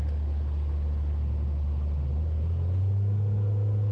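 Suzuki outboard motor running under way, a steady low hum that rises in pitch and gets a little louder about three seconds in as the throttle is pushed forward.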